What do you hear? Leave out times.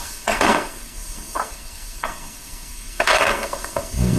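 Hard plastic knocks and light scraping as a plastic toy car is handled and pushed on a tabletop.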